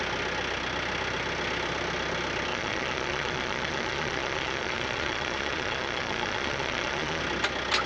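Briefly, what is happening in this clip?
TYM compact tractor's diesel engine idling steadily, with a few light clicks now and then.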